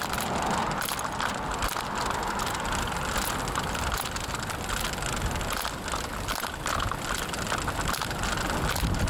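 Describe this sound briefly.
Bicycle in motion: wind on the microphone and steady road noise.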